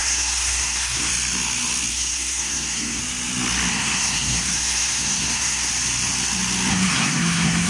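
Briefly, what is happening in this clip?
A high-pressure washer running: the steady hiss of the water jet spraying against a car, growing louder at times, over the steady low hum of the washer's motor and pump.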